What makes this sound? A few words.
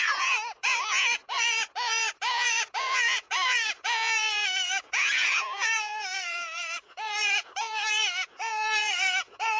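predator call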